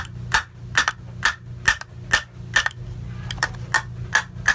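A hammer striking a steel nut on the output shaft of a rear wiper motor, about two sharp metallic blows a second with a brief pause in the middle, driving the corrosion-seized shaft out of its housing.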